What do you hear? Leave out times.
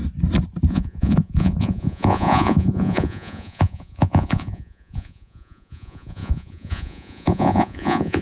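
Close handling noise from a plastic N-scale trolley model being unscrewed with a precision screwdriver: a dense run of rubbing, scraping and small clicks of the driver and fingers on the body.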